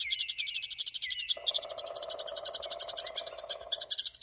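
Eastern chipmunk calling: a fast run of high, sharp chips, about ten a second, with short falling chirps over them in the first second or so. A lower steady sound joins about one and a half seconds in. Everything stops just before the end.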